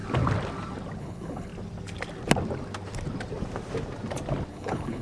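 Steady open-water background aboard a small boat, with wind on the microphone, broken by a few short sharp clicks and taps.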